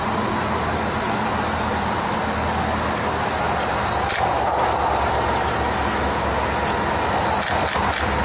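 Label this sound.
diesel locomotive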